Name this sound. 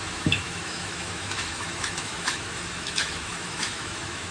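frying pan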